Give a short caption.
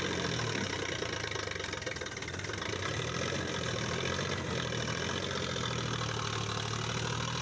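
Diesel tractor engines working under load as a Mahindra Yuva 575 tows a Sonalika DI 42 stuck in deep mud.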